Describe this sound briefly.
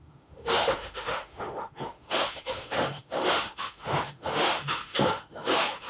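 Clothes being scrubbed by hand in a plastic basin of soapy water.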